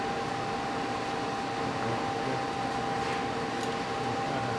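Steady fan or ventilation hum with a thin, constant high tone running through it.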